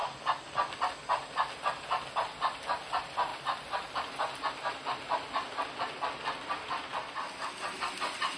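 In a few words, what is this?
model train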